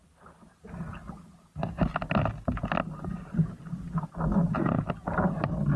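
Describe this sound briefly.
A person climbing out of the water into a small boat: water splashing and dripping.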